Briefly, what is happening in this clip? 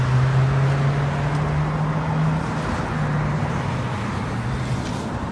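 Chevrolet V8 with Flowmaster mufflers idling with a steady low rumble.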